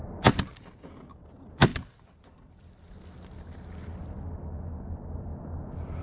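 Two loud shotgun shots about a second and a half apart, fired at ducks.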